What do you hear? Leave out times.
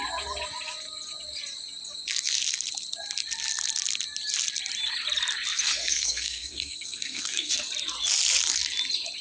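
Insects keep up a steady high-pitched drone while birds call with short repeated trills.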